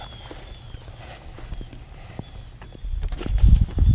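Footsteps and handling bumps on a body-worn camera's microphone. The first few seconds are quiet with a few light clicks; then, about three seconds in, loud low thumps and rumble take over as the wearer moves right up to the model jet.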